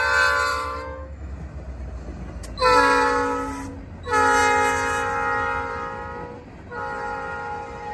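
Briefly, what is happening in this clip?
Norfolk Southern diesel locomotive 3233's multi-tone air horn sounding a grade-crossing series of blasts.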